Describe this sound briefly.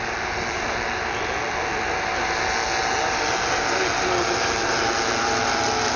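Several model-aircraft engines on large radio-controlled scale bombers droning together in a formation flypast, growing gradually louder as they come closer.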